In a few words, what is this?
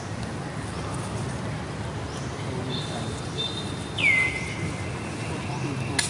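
animal call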